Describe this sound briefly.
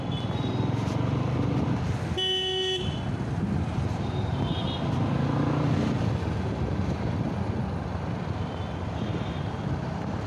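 Busy city-street traffic heard from a moving motorbike: a steady mix of engines and road noise, with several short vehicle-horn toots.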